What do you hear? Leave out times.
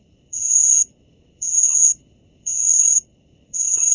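Ground cricket Dianemobius nigrofasciatus (알락방울벌레) singing at 28 °C.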